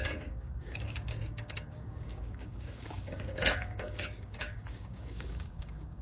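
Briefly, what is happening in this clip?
Light metal clicks and scrapes of steel caliper pins being worked through the new brake pads in a Chevy Silverado front brake caliper.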